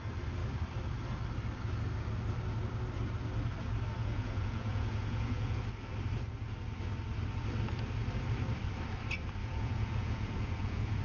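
Engine of a hot-rodded vintage pickup truck running as it drives slowly past, a steady low exhaust note.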